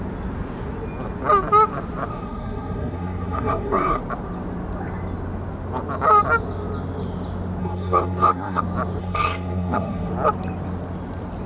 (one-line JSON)
{"title": "Namur, Belgique - Canadian geese", "date": "2016-04-21 12:30:00", "description": "Canadian geese are talking on the island near the bank.", "latitude": "50.44", "longitude": "4.86", "altitude": "83", "timezone": "Europe/Brussels"}